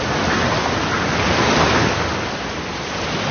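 Rain falling, an even hiss that fades in at the start and swells and eases gently in level.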